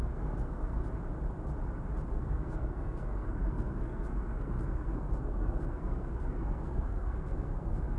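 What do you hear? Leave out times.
Steady low rumble of road and engine noise inside a Honda Fit cruising at expressway speed, even throughout with no gear changes or other events.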